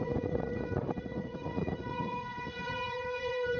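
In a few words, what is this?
warning siren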